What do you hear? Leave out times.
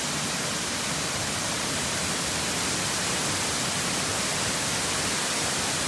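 Waterfall cascading down stepped rock ledges: a steady, unbroken rush of falling water, heavy in hiss.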